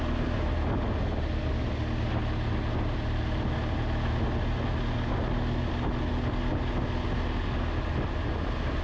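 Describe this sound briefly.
BMW R1200GS boxer-twin engine running at road speed, with wind on the microphone.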